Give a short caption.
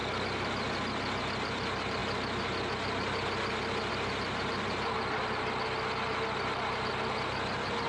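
Perkins diesel engine of a Chamberlain R1250 tractor crane running steadily at an even pitch.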